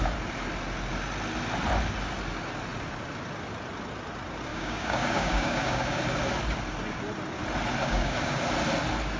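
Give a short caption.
Mercedes-Benz Sprinter van's engine running at low speed as the van creeps over landslide rock and mud, with tyre noise on the loose debris swelling and fading several times.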